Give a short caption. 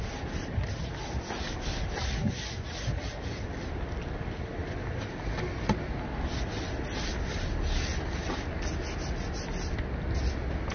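Roller rubbing back and forth over resin-wet fiberglass mat in repeated strokes, laminating a channel cover with fiberglass.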